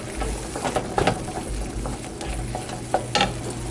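Lentils and tomato sofrito sizzling in a nonstick frying pan as a wooden spoon stirs them, with a few short scrapes of the spoon against the pan.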